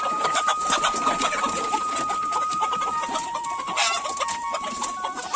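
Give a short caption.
A flock of domestic chickens: hens clucking while roosters crow several times.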